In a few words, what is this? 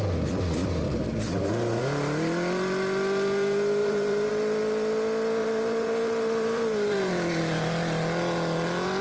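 motorcycle engine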